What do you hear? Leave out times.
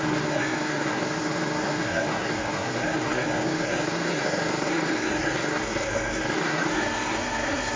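Milk homogenizer running steadily: an electric motor driving a brass three-plunger high-pressure pump, pumping a mix of water and food oil through the homogenizing valve.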